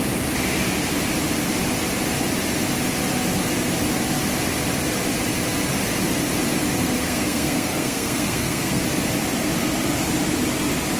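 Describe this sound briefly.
Palm oil mill machinery running: a loud, steady industrial din with a few faint steady hums through it.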